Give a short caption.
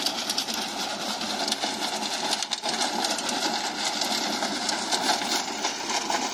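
Tractor's diesel engine running under load, driving a sensor rotary tiller whose blades churn dry soil and grass in a steady mechanical din.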